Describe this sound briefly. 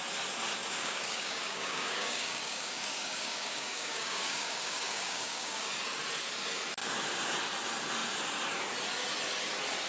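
Gas welding torch flame hissing steadily while bronze filler is melted onto cast iron in a braze-weld repair.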